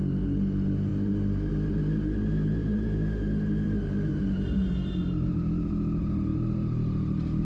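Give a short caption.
Sport motorcycle engine running steadily at low road speed under the rider.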